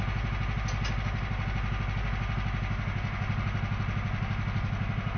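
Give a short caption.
Woodland Mills HM130 portable bandsaw mill running: its gas engine runs steadily while the band blade saws through a log.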